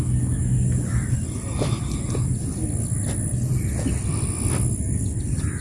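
Wind rumbling on the microphone beside open water, with a few faint bird calls.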